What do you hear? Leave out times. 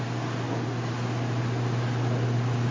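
2016 Speed Queen belt-drive top-load washer in its final spin cycle, the tub spinning at full speed to extract water from a load of towels.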